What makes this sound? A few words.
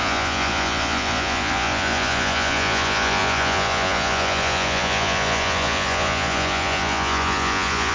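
car engine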